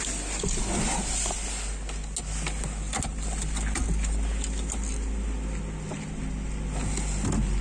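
A few sharp clicks in a car cabin, then a faint steady electrical hum once the ignition is switched on, with the engine not yet running.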